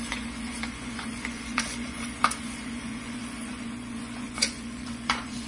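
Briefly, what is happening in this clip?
Scattered light clicks and taps of disassembled rifle parts being handled.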